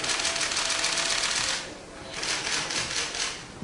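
Press cameras' shutters clicking in rapid bursts, two runs of about a second and a half each, the second a little fainter.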